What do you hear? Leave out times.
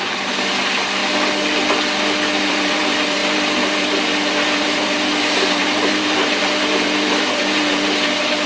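Samsung WF8804RPA front-loading washing machine in its final spin, the drum turning at a steady high speed with a steady motor hum and whine over a rushing hiss.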